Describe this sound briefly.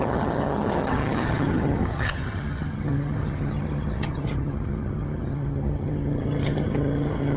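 Road traffic passing close by.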